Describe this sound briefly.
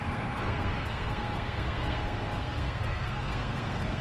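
John Deere tractor's diesel engine running steadily under load, pulling a John Deere 568 round baler that is picking up and baling cornstalks. The baler's drive and the crop add a steady mechanical din over the engine's low drone.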